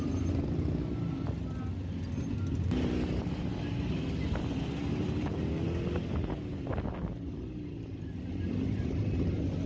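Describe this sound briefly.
Motor vehicle engine running while riding through street traffic.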